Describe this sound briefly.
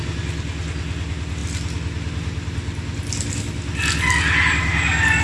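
Water poured into a hot wok of frying ground pork, potatoes and carrots.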